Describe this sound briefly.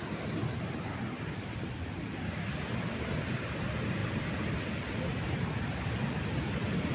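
Flash flood of muddy water and debris rushing down a mountain stream channel: a steady rushing noise that grows gradually louder as the surge builds.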